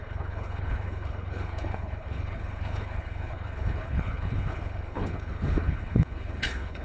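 Low steady rumble, with a few knocks and clicks in the last few seconds as a rope and metal hook are handled, the sharpest knock a little after six seconds in.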